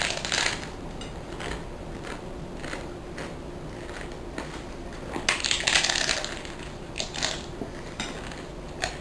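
Hard corn taco shells filled with chopped apple crunching as they are bitten into and chewed. There are two loud crunching bites, one at the start and one about five and a half seconds in, with smaller crackles of chewing between them.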